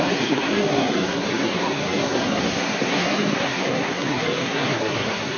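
Steady rush of storm surf breaking on a sandy beach, mixed with wind buffeting the microphone.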